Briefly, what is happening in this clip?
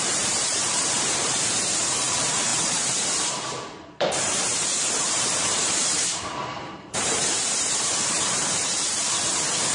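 Yokiji 120 airless paint sprayer's gun spraying paint onto a wall.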